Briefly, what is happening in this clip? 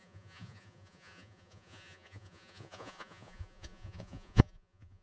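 Grooming brush stroking through a cat's fur: a run of soft, scratchy rasps from the bristles.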